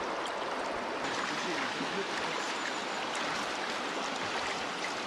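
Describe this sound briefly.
Fast mountain river water rushing steadily over stones.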